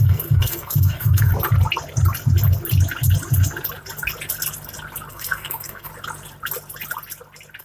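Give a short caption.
Aquarium air stone bubbling.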